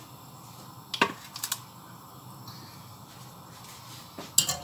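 Metal knocks and clinks of a wire frying skimmer against a stainless steel pot: one knock about a second in, two light clicks just after, and a louder clatter near the end as it is set into the pot.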